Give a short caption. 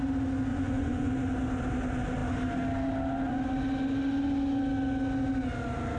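FPV racing quadcopter's brushless motors and propellers whining in flight, the pitch wandering up and down with the throttle, over wind rush on the onboard camera's microphone.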